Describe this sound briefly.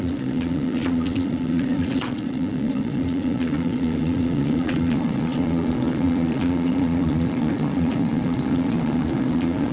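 Clatter of a tray and oven door.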